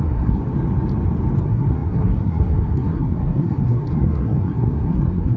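Cabin noise inside a Southwest Airlines Boeing 737 on final approach with flaps extended: a steady, loud rumble of engines and airflow with a faint steady whine.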